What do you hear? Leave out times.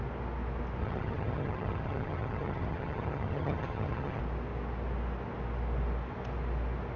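Steady low rumble with a constant mechanical hum.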